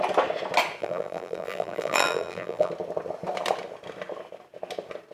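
A metal spoon clinking against the aluminium pressure cooker and its inner steaming pan while the steamed sticky rice is checked: a few sharp clinks, one ringing on about two seconds in. Water bubbles faintly in the cooker underneath.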